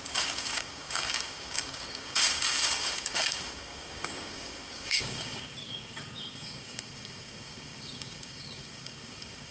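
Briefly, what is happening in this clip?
Irregular scraping and rustling in dry leaf litter and soil from hand work with a blade, in short bursts.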